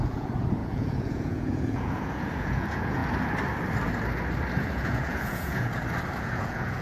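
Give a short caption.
Road traffic at an intersection: cars passing and heavy trucks' engines running.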